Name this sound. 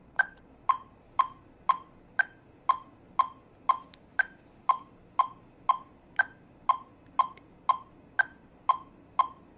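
metronome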